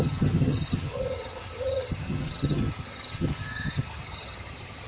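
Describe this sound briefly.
Crickets chirping steadily.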